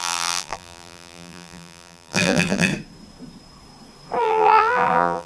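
A sleeping cat making little noises in its sleep. First a short noisy breath, then a quick run of tiny squeaks about two seconds in. Next comes a drawn-out, wavering mew lasting about a second, and another brief squeak near the end.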